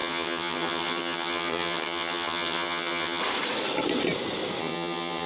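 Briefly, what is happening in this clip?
Chicken pieces sizzling and simmering in sauce in a wok.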